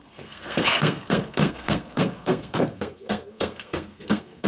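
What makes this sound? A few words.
bread crust beating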